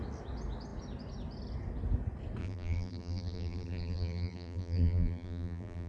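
Outdoor ambience: small birds chirping and twittering over a steady low rumble, with a short low thump about four and a half seconds in.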